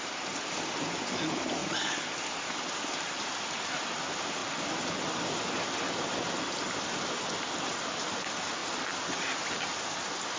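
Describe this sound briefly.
Steady rain hissing down on tarmac and grass during a thunderstorm, with faint low rumbles of thunder now and then.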